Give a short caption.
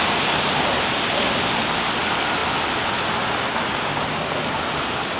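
Downtown street traffic: a steady wash of city traffic noise.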